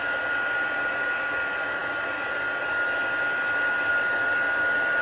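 Craft heat tool (embossing heat gun) running steadily: an even blowing rush with a constant high whine through it.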